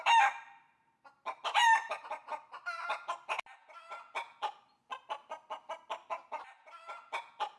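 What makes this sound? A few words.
chicken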